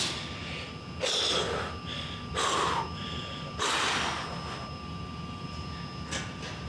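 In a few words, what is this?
breathing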